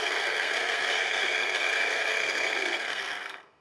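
Electric mini food chopper running steadily, its blade chopping crustless white bread into fine breadcrumbs. The motor sags slightly, then stops abruptly about three and a half seconds in.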